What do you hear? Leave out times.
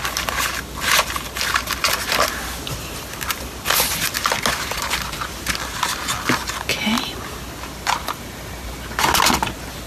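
Paper cards and scraps being rummaged through in a plastic tub: quiet crinkling and rustling with scattered light clicks and taps.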